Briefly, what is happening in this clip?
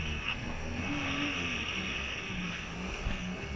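Jet ski engine running at speed, its pitch rising and falling over and over, over a steady rush of water spray and wind.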